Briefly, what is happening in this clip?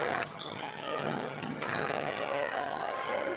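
Live sound of a basketball game in a reverberant gymnasium: many spectators' voices and shouts mixed with a basketball bouncing on the hardwood floor. The sound changes abruptly a few times where the footage is cut.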